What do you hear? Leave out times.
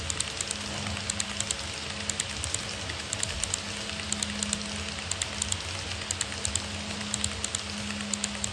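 HO-scale model electric train running along the track: its wheels click in quick small clusters over the rail joints above a steady hum from the running train.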